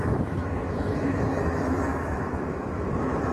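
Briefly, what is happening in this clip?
Passenger train coaches rolling past on the track: a steady rumble of steel wheels on the rails.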